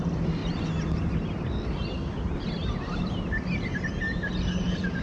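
Minn Kota electric trolling motor humming steadily, with birds chirping and whistling in the background.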